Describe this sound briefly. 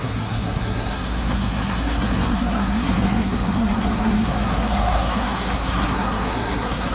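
2017 Ford Super Duty's 6.7-litre Power Stroke V8 turbo-diesel cold-starting.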